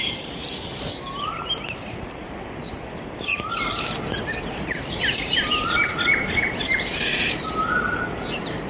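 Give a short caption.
Small mountain stream splashing down over rocks in a steady rush.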